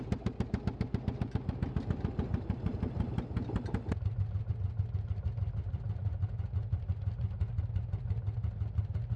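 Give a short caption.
Single-cylinder hot-bulb two-stroke engines of old Lanz Bulldog tractors working under load while ploughing, a fast, steady thumping beat.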